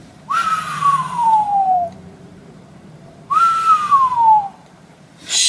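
A person whistles two long falling whistles of admiration, each starting with a quick rise and then sliding slowly down in pitch, with breath audible behind the tone. Near the end comes a short, loud hiss of breath.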